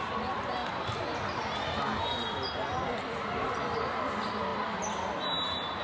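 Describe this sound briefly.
Volleyball rally on a hardwood gym court.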